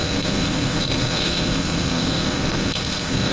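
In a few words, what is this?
handling noise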